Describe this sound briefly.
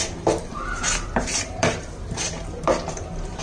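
Flour-and-spice batter being stirred in a bowl, with irregular clinks and scrapes of the utensil against the bowl.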